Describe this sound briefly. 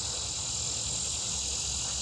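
Steady, high-pitched chorus of insects trilling, unbroken throughout.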